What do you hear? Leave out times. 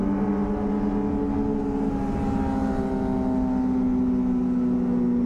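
Kawasaki Ninja ZX-25R's 250 cc inline-four engine heard from on board while riding.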